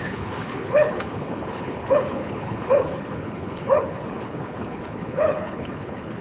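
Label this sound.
dog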